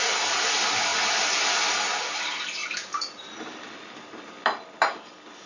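Water running, starting suddenly, steady for about two seconds, then tapering off. Two light clicks follow near the end.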